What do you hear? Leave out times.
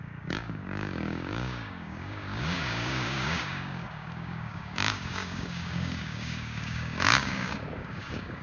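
Honda TRX450R sport quad's single-cylinder four-stroke engine, breathing through an Empire Industries full exhaust system, revving up and dropping off over and over as it is ridden around a dirt track.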